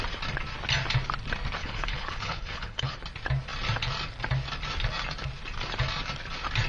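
Pony-drawn exercise cart rolling along a rough dirt lane, heard from a camera strapped to one of the cart's shafts: a steady low rumble with many clicks and knocks as the shaft and wheels rattle, and the pony's hoofbeats as repeated dull thumps.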